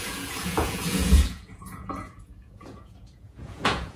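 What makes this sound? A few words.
water tap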